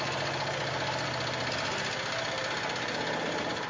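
Bench-mounted power saw running steadily as a block of hard reddish wood is fed across its table and cut, a constant machine noise with a fine, even rattle.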